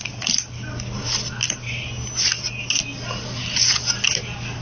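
Trading cards being flipped through one by one in the hand: a quiet run of short, sharp card snaps and slides, often in pairs.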